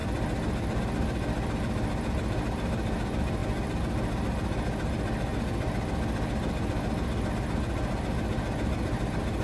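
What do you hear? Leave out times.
Diesel engine of a KTMB Class 26 'Blue Tiger' diesel-electric locomotive running steadily at close range, growing slightly louder.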